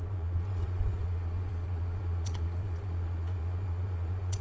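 A few computer mouse clicks: a quick double click at the start, a single click about halfway through and another double click near the end. They sound over a steady low hum.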